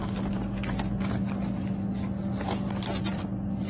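Paper banknotes being handled and leafed through: soft rustling with many short crinkles and flicks of the bills.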